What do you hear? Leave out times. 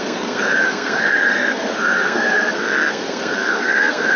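Frogs calling.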